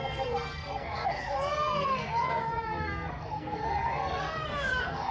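High-pitched children's voices with a toddler crying and fussing, mixed with chatter.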